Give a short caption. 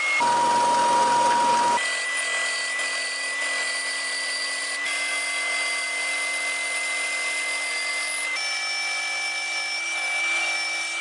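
Small benchtop bandsaw running and cutting a wooden block, a steady motor whine with a high tone that steps slightly in pitch a few times.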